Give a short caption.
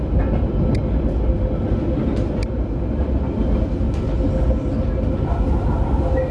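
Ex-London Underground tube carriage running along the track, heard from inside the car: a steady rumble from the wheels, a steady hum, and many scattered sharp clicks and rattles.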